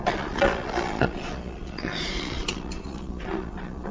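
Light taps and clicks of trading cards being handled and set down on a tabletop, with a brief papery rustle about two seconds in.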